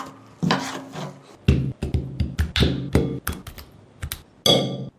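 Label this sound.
food preparation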